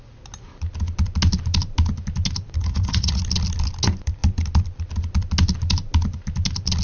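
Typing on a computer keyboard: a quick, irregular run of key clicks, with a brief pause about six and a half seconds in.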